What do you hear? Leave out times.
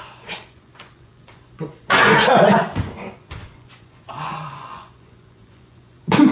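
Two people breathing and laughing as they lose their balance and stagger out of a held partner yoga pose.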